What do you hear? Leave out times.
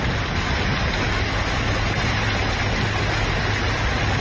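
Many fountain water jets splashing steadily back into a shallow pool, with a low rumble of road traffic underneath.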